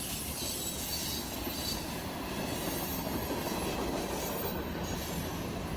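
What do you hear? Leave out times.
Freight cars of a passing freight train, tank cars among them, rolling by at speed: a steady rumble of steel wheels on rail with repeated clicks over rail joints and thin high-pitched wheel squeal.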